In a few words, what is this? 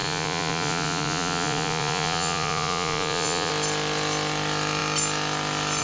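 brush cutter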